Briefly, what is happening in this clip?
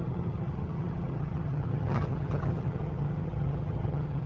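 Semi truck's diesel engine droning steadily inside the cab while driving, running smoothly.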